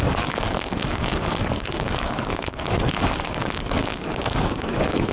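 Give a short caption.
A plastic bubble-wrap pouch being squeezed and crumpled in the hands, crinkling and crackling almost without a break.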